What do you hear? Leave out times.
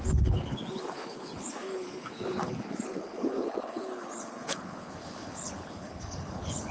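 Birds calling.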